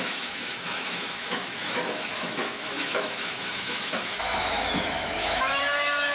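Gas welding torch hissing steadily as steel frame pieces are welded. About four and a half seconds in it gives way to a hand-held electric sander spinning up on a wooden panel, a whine that rises in pitch and then holds steady.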